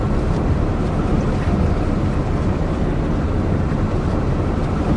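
Steady low rumble of a moving bus, heard from inside the cabin.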